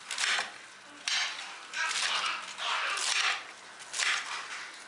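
A knife chopping crisp romaine lettuce on a cutting board. There are about five crunchy cuts, roughly one a second.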